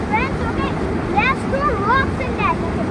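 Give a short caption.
Rapids of a mountain river rushing steadily.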